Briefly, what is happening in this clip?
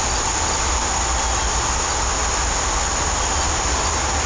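A steady high-pitched insect trill, as of crickets, runs throughout.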